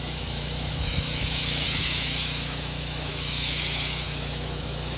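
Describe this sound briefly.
Pressure washer running steadily, with the hissing high-pressure spray of a 16-inch wheeled undercarriage cleaner.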